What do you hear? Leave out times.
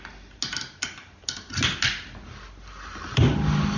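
Scattered clicks and knocks of objects being handled.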